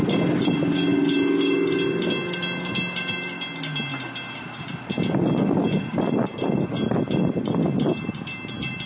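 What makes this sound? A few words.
crossing bell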